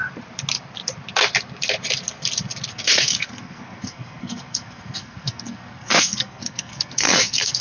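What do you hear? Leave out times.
Hard plastic trading-card holders clicking and knocking irregularly as they are handled and set down, with short bursts of rustling.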